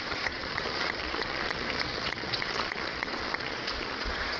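Audience applauding, with one person's sharp claps close by standing out at about three a second. The close claps stop about three and a half seconds in and the applause then dies away.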